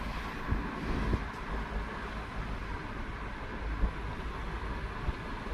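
Steady low rumble and road noise of a moving vehicle, with wind buffeting the microphone.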